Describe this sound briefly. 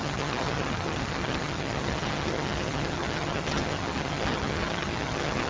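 Steady loud hiss, even from low to high pitches, typical of the self-noise of a trail camera's microphone, with a few faint clicks scattered through it.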